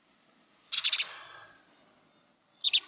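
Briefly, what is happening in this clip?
House sparrows chirping.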